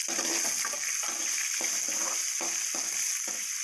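Chopped onion, green chillies and curry leaves frying in hot oil in a metal kadai, sizzling steadily. A spatula stirs and scrapes them against the pan in short strokes about twice a second.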